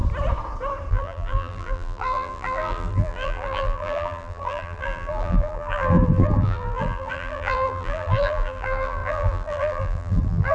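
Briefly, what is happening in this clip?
A pack of beagles baying on a swamp rabbit's trail, several voices overlapping in a steady chorus of short, repeated bawls: the sign that the dogs are on the scent and running the rabbit.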